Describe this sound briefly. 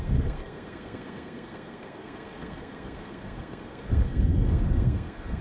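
Wind buffeting the microphone in several low rumbling gusts over a steady rush of outdoor wind noise. A small kindling fire that has just been lit gives a few scattered sharp crackles.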